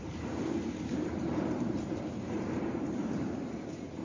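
An audience getting to its feet: a steady shuffle of many people standing up together.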